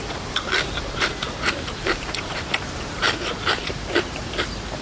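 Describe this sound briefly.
A person biting and chewing crunchy food, a spicy lotus-stem salad with raw shrimp, in irregular crisp crunches.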